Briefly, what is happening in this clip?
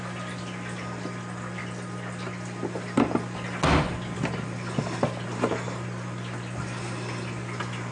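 Hinged lid of a plastic vegetable chopper pressed down to push dog roll through its blade grid.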